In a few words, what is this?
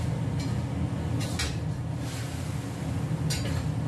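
stir-frying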